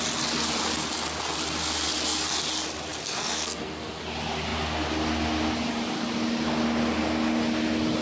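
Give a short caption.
Steady machine hum with a few low steady tones.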